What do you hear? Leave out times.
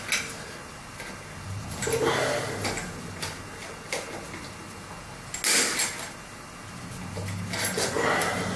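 Light metallic clinks of a chandelier's decorative chain and pliers as a chain link is worked open.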